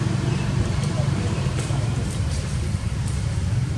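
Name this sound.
ambient noise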